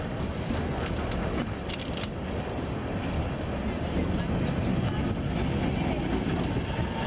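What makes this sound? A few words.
tram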